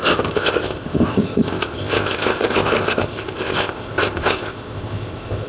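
Paver sand poured out of a plastic bucket onto a gravel base: a rustling stream of falling grains with many small clicks, thinning out near the end.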